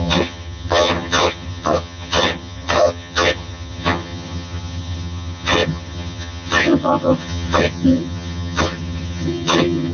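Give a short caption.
Metal spatula scraping and clacking against a steel wok during stir-frying.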